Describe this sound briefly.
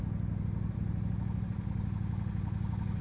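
Yamaha V Star 650 Custom's air-cooled V-twin engine running steadily while cruising.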